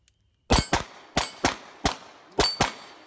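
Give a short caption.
Two pistols, a Glock 19 and a Beretta, fired rapidly in a side-by-side race on a rack of steel plates.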